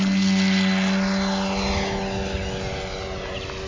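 Electric brushless motor and 17x12-inch propeller of a scale RV-4 model airplane, a steady-pitched propeller drone as the model lifts off and climbs away. It is loudest about half a second in, with a whoosh falling in pitch as it passes, then fades gradually.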